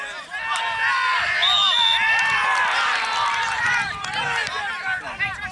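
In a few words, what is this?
crowd shouting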